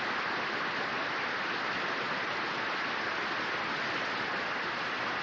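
Studio audience applauding steadily, a dense even clapping heard on an old radio broadcast recording, greeting a guest just introduced on air.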